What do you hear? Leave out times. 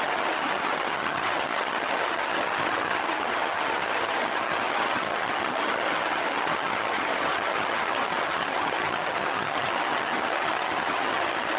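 Steady rainfall on wet paving and potted plants.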